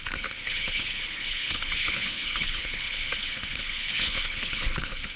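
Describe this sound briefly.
Mountain bike descending a dirt and gravel singletrack, picked up by a helmet-mounted camera: steady tyre and trail noise with occasional sharp knocks and rattles from the bike over bumps.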